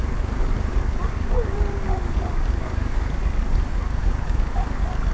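Wind buffeting the microphone of a small camera slung under a balloon: a steady low rumble with fast, irregular gusty thumps. A few faint short chirps are heard in the middle.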